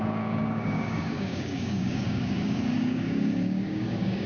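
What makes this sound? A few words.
car engine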